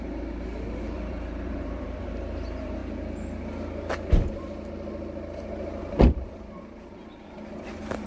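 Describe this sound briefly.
Volvo XC90's doors being shut.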